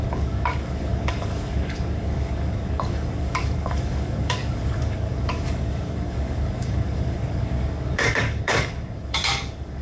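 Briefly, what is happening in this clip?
Wooden spatula stirring raw chicken pieces in a nonstick wok, with scattered light clicks and knocks of the spatula against the pan over a steady low hum.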